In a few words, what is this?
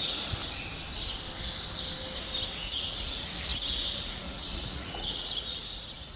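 bird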